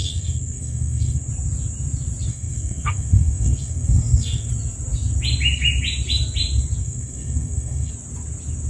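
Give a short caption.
Outdoor birdsong.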